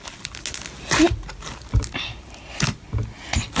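A large, soft slime being kneaded and pressed by hand in a plastic tub, giving scattered small crackling clicks and squelches.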